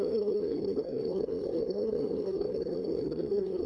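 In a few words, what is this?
sound effect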